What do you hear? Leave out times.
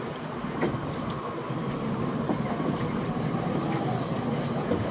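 Steady low rumble of background noise with a few light clicks.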